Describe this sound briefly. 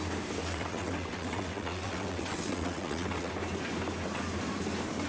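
Union Pacific freight train passing, its diesel locomotives running with a steady low drone under the rumble and clatter of the cars' wheels on the rails.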